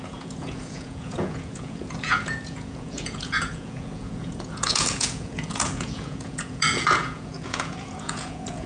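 Eating sounds at a table: a fork and spoon clinking and scraping on a plate, with chewing between. Two louder noises stand out, about five and seven seconds in.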